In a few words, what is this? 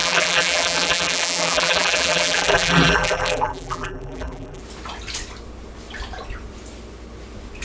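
bathtub tap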